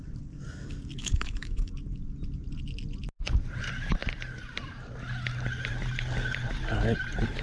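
Close handling knocks and clicks of fishing tackle near the microphone, the sharpest about three and a half seconds in, followed by a regular ticking about four times a second over a steady faint high tone.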